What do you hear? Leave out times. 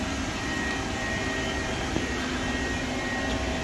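Steady machine-shop background hum and hiss, with a few faint steady tones over it. The lathe is not yet cutting.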